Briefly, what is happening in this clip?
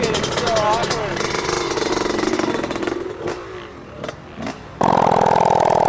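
People talking and laughing over a motorcycle engine running in the background.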